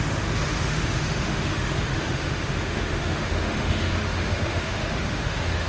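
A motor vehicle engine running steadily, a low rumble under a dense wash of outdoor noise.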